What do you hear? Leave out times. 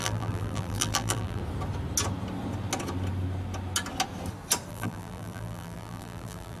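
Hand wrench clicking and tapping on metal as the rear brake caliper bolts are tightened. The clicks are sharp and irregular.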